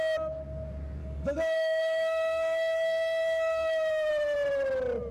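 A drill word of command shouted with a drawn-out vowel across the parade ground: a short held call, then a long one held for nearly four seconds on one pitch that drops away at the end.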